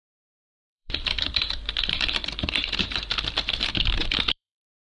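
Typing on a computer keyboard: a quick, irregular run of key clicks starting about a second in and stopping abruptly some three and a half seconds later.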